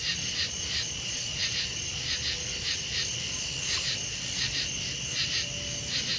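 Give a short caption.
Night insects calling.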